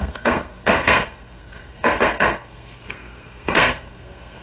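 Irregular sharp taps, about ten in small clusters, the loudest a little before the end.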